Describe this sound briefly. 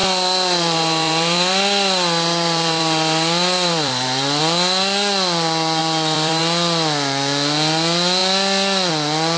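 Two-stroke chainsaw cutting through a fallen alder log.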